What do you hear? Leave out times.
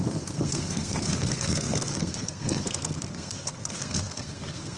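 Bicycle ridden fast along a leaf-covered dirt trail: tyres crackling over dry leaves and the frame rattling, with louder jolts over bumps several times.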